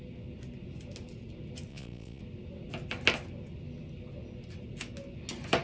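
Paper and tape being handled on a craft table: scattered light clicks and taps, with two sharper clicks about three and five and a half seconds in.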